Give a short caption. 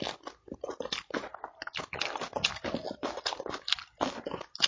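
A person chewing a mouthful of food up close, with many small, irregular crunches in quick succession.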